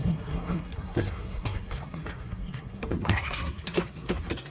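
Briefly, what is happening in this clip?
Water splashing and sloshing in a plastic tub as a fish is rinsed by hand.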